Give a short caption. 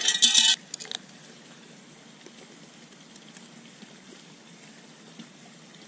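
Metal scraping and clinking as a screwdriver works at a stainless steel pool light fixture to pry off its lens ring.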